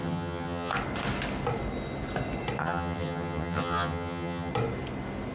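Wooden spoon stirring a thick curd-and-mango curry in a clay pot, knocking against the pot's sides in about ten short, sharp taps at uneven intervals; the loudest come about a second in and near the middle.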